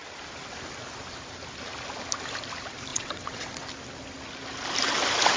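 Seawater lapping and sloshing around a camera held at the sea surface, with small droplet ticks, swelling louder about five seconds in as a swell passes.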